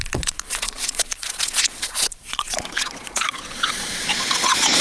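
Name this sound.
plastic wrapper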